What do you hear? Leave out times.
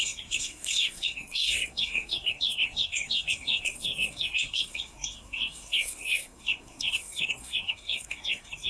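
Common blackbird nestlings begging as a parent comes to feed them.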